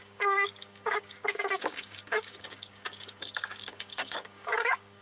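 An animal squeaking: short high-pitched calls repeated several times at uneven intervals, over a faint steady hum.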